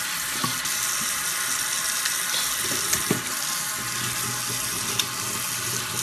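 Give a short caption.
Kitchen faucet running steadily into a stainless steel sink, the stream splashing over a fish and a plastic cutting board, with a few sharp clicks.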